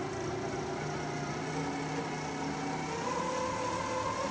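Triple AstroFlight 3220 brushless motor unit with its belt-drive reduction running on the bench: a steady high-revving whine that climbs slightly in pitch toward the end as it speeds up.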